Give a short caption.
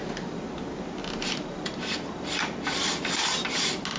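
Jorgensen miter box and its hand saw being handled: scattered clicks and knocks of the saw and its guides.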